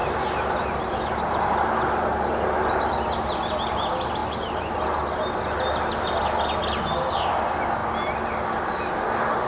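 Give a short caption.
Songbirds singing in the background.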